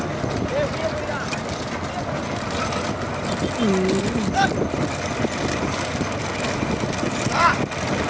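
Motorcycle engines running steadily behind a trotting bullock cart, with men's voices calling out over them: one drawn-out call about four seconds in and short high calls near the end.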